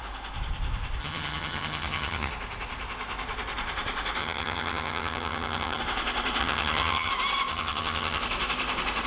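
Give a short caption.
LNER Peppercorn A1 Pacific steam locomotive 60163 Tornado working at the head of its train.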